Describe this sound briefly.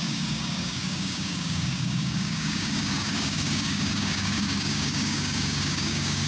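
Steady outdoor background noise.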